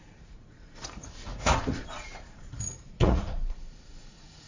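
An interior door thuds shut: a sharp bang, then a second heavier thump about a second and a half later.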